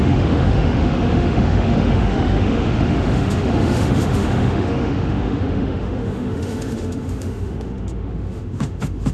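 Car wash air dryer blowers rushing loudly, the noise fading away over the second half. A few sharp clicks follow, then a low rumble rises near the end.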